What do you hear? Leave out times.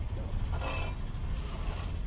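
Several short scraping and rubbing noises over a steady low rumble.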